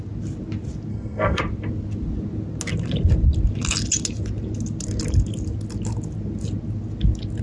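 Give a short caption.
Slime and a water-bead mesh stress ball being squeezed and pressed by hand, giving irregular wet crackles, pops and clicks.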